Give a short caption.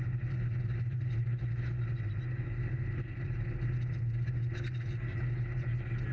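Off-road vehicle engine running steadily.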